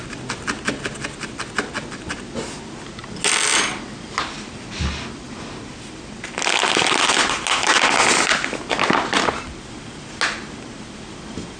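Felting needle jabbing repeatedly into wool on a foam felting mat, about five quick pokes a second. Then comes louder scratchy rustling as felted wool and loose wool roving are handled.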